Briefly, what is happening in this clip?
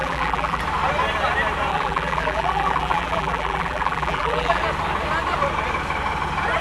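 Standard 345 tractor's diesel engine running steadily while the tractor sits stuck in mud, with voices over it.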